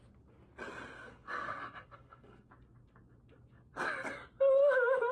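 A person gasping and breathing hard with emotion, then, about four and a half seconds in, breaking into a loud wavering whimpering sob.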